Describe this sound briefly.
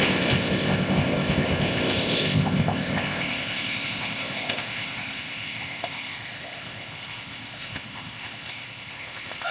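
Romanian CFR class 060-DA (LDE2100) Sulzer diesel-electric locomotive sounding its horn in a long rhythmic run of short toots.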